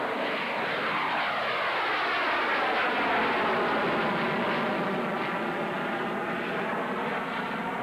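F-14 Tomcat jet fighter's twin engines on a low display pass with afterburners lit: a loud rush of jet noise with tones sweeping downward through it, swelling to its loudest about halfway through as the jet banks past.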